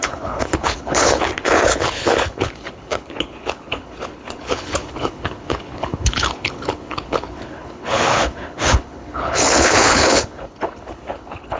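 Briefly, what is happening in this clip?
Close-miked mukbang eating of spicy stir-fried noodles and kimchi: repeated bites, crunching and wet chewing.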